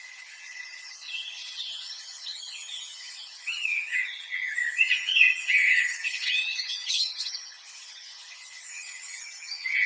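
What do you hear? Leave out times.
Small songbirds singing.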